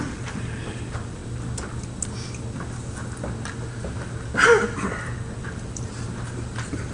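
A steady low electrical hum under faint room noise and scattered small clicks, with one short higher-pitched sound a little past halfway through.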